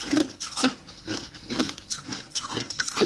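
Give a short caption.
A person biting and chewing hard clear ice.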